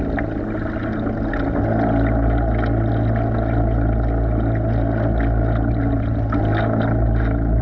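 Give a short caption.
Remote-controlled bait boat's electric drive motors and propellers running steadily with a constant hum, picked up by a camera on the hull. Water splashes and laps against the hull as it moves.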